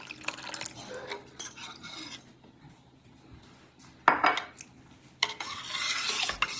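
Water poured from a glass into a stainless steel bowl of liquid, then a steel spoon stirring and scraping against the bowl, with a louder clatter a little past halfway.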